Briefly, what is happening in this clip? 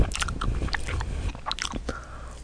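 Close-up biting and chewing of mochi: wet mouth clicks and smacks.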